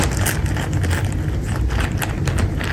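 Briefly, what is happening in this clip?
A torn clear plastic treat bag crinkling and rustling in irregular bursts as a cat paws and bites at it to get the treats out.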